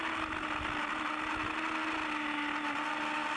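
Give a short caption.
Yamaha R6 sportbike's inline-four engine running hard at high revs on track, its pitch drifting slowly up and down.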